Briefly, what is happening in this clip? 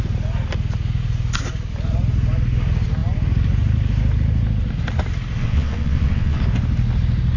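Adventure motorcycle engines idling with a steady low rumble, with a few sharp clicks and knocks over it.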